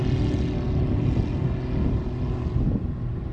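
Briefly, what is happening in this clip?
Single-engine aerobatic propeller biplane on a low pass.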